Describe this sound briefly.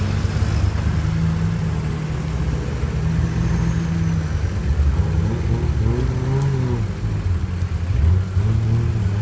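An off-road 4x4's engine working under load as it crawls through deep mud, its pitch rising and falling with the throttle.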